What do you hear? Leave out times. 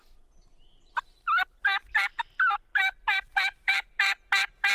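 Turkey yelping: a few spaced yelps.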